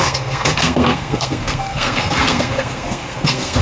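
Light, scattered clicks and taps of a metal fork working food in a frying pan on a gas stove, with soft kitchen clatter.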